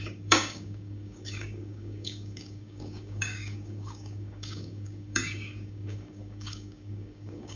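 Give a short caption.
Cutlery clinking against a dish during eating, in scattered sharp clicks.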